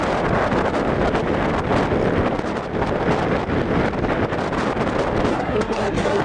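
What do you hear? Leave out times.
Heavy wind noise buffeting the microphone of a motorcycle-mounted camera at road speed, over the steady running of the cruiser motorcycle beneath it.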